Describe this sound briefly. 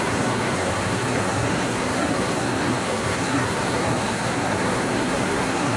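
JR Hokkaido KiHa 183-5200 'North Rainbow Express' diesel multiple unit rolling slowly at the platform, with a steady noise of its diesel engines and wheels on the rails.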